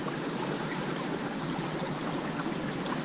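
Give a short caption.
Shallow stream running over gravel and stones: a steady, even rush of water, with a few faint knocks.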